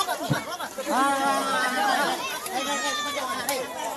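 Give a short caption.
Several people talking and calling out over one another.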